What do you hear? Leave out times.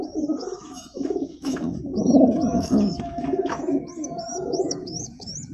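Domestic high-flyer pigeons cooing over and over in a loft.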